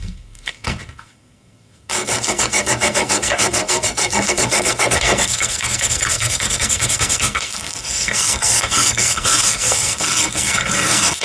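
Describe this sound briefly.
Rusty metal lamp part being worked by hand with an abrasive.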